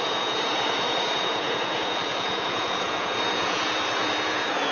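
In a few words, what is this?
belt sander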